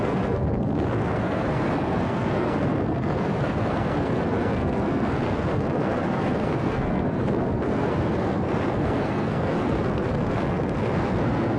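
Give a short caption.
Wind rushing steadily over the microphone of a camera riding on a moving motorbike, an even, loud roar with no clear engine note above it.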